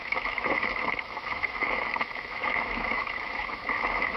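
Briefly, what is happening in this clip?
Water lapping and splashing against the plastic hull of a kayak moving through light chop: a steady wash with many small splashes.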